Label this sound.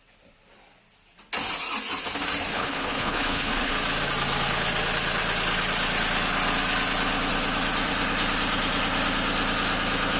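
diesel engine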